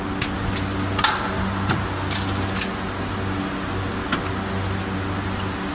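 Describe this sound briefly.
Two-colour plier-handle injection molding machine running: a steady motor hum, with sharp metallic clicks and clunks as the tooling moves and its rotary table turns.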